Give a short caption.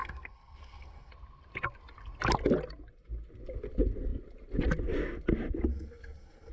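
Seawater splashing and sloshing around a swimmer in fins, with irregular sharp splashes.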